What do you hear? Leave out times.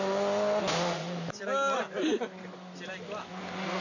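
Small rally hatchbacks' engines revving hard through the gears. The pitch climbs on each burst of throttle and drops sharply as the car brakes and shifts down, several times over.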